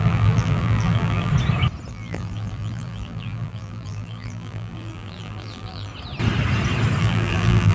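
Outdoor field ambience with a low rumble on the microphone that cuts out abruptly about one and a half seconds in. A quieter stretch follows in which small birds chirp repeatedly, and then the rumble cuts back in abruptly near the end.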